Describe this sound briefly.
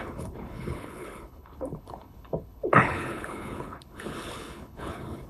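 A person eating, breathing loudly through the nose close to the microphone.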